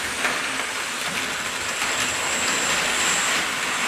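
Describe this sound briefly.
Model train running round the layout track: a steady whirring hiss of the electric motor and wheels rolling on the rails.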